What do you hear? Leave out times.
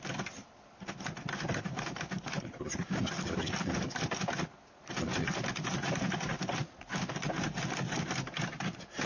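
Vintage domestic sewing machine stitching through leather.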